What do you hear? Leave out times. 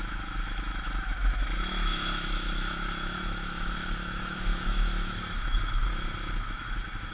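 Small single-cylinder pit bike engine running while riding over rough grass, its note rising and falling with the throttle, under heavy wind rumble on the helmet-mounted microphone.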